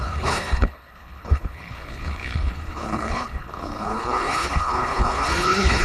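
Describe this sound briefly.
Dirt bike engine revving hard on a motocross track, its pitch climbing and falling with throttle and gear changes.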